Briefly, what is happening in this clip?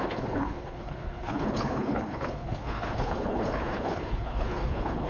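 Peterbilt 579 semi tractor's diesel engine idling steadily.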